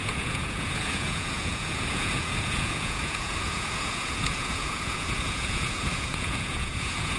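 Heavy hurricane-driven surf breaking and churning against rocks, mixed with strong wind on the microphone: a steady, even rush with no distinct breaks.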